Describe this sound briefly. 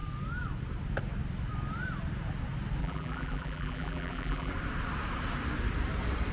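Birds calling in trees.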